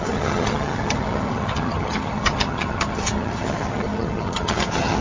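The 1967 Pontiac Grand Prix's 400 cubic-inch V8 being started: a low rumble that builds steadily, then jumps louder near the end as the engine catches. Scattered light clicks sound throughout.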